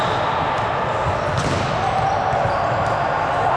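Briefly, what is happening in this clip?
Indoor volleyball game in a gym: the ball being hit and bouncing, short squeaks of shoes on the court and players' voices in a steady hall din.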